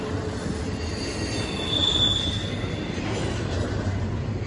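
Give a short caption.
Double-stack intermodal freight train's container well cars rolling past, a steady rumble of steel wheels on rail. Short high-pitched wheel squeals come and go at several pitches.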